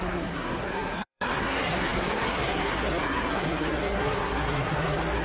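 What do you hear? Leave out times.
Lionel O gauge model trains running on the layout.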